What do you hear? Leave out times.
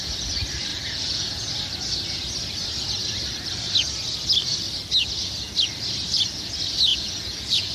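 Birdsong ambience.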